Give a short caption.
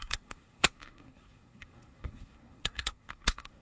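Sharp metallic clicks and snaps coming irregularly in small clusters as cartridges are pressed one by one into a bolt-action rifle's detachable metal box magazine.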